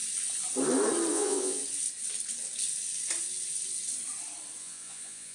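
A child's loud wordless vocal sound, like a shout or growl, lasting about a second and starting about half a second in. After it come quieter room noises with a single sharp click.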